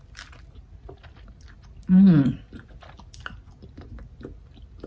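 Close-up chewing and wet mouth clicks of a person eating a pineberry, a soft white strawberry. About two seconds in there is a short hum of the voice, falling in pitch, which is the loudest sound.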